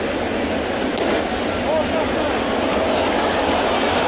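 A pitched baseball, a slider taken for a ball with no swing, smacks into the catcher's mitt once about a second in, a single sharp pop over the steady murmur of a stadium crowd.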